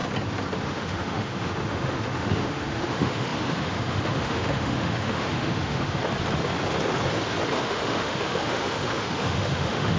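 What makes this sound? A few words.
rain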